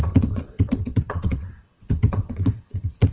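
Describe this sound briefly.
Typing on a computer keyboard: quick runs of key clicks with a dull thud to each stroke, broken by a few short pauses.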